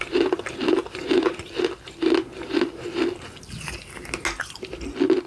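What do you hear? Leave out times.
Close-up crunching and chewing of baked clay: pieces bitten off with sharp crunches.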